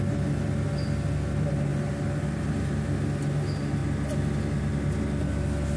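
Steady low hum of an energised star-delta pump starter panel, its contactors pulled in and the pump motor running after a repair.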